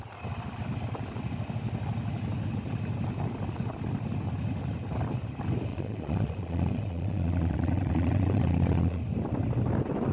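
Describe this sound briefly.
2000 Harley-Davidson Softail Deuce's 88 cubic inch Twin Cam V-twin engine running while the motorcycle is ridden.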